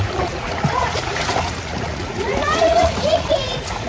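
Pool water splashing as children swim, with children's high-pitched voices calling out in the second half.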